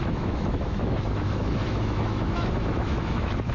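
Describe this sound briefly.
Motorcycle engine running steadily while riding, with heavy wind noise buffeting the action-camera microphone.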